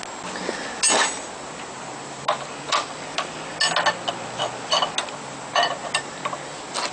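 Hand tools on the crankshaft pulley bolts of a Ford flathead V8: a scrape about a second in, then irregular sharp metallic clicks as a spanner and a ratchet are set on and worked.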